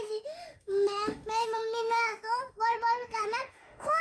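A young child singing or chanting in a high voice, in several short phrases held on a nearly steady pitch.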